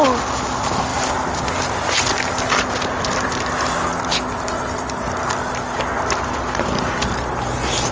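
An English bulldog's claws clicking and scuffing on concrete as it walks about, in scattered, irregular clicks.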